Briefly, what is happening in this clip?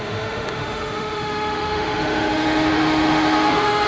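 Radio-controlled scale AS350 Ecureuil model helicopter in flight: a steady whine of rotor and drive tones.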